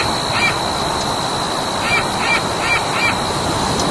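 Short bird calls, two close together at the start and four more in quick succession about two seconds in, over a steady hiss of outdoor noise and a thin, high, steady tone.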